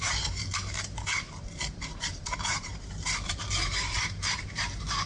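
Sandpaper rasping against the end of a copper pipe, worked back and forth by hand in quick, irregular strokes. The pipe end is being sanded smooth of scratches and the burr left by a grinder cut so it will slide into a compression fitting.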